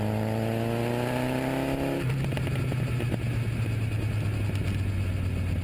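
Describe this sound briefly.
Onboard sound of a sport motorcycle engine under hard acceleration on a race track.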